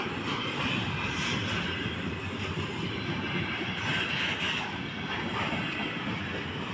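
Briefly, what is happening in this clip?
Container flatcars of a freight train rolling past close by: a steady noise of steel wheels running on the rails.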